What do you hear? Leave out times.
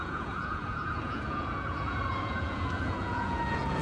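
Ambulance siren.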